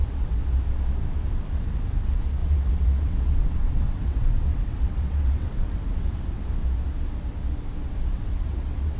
Le[]rstelle - heimart göppingen le[]rstelle
Le[]rstelle - ein kunsttherapeutisches Projekt, welches sich als Rauminstallation mit dem Thema Stille auseinander setzt. Zu besuchen im Park des Klinikums Christophsbad in Göppingen....
heima®t - eine klangreise durch das stauferland, helfensteiner land und die region alb-donau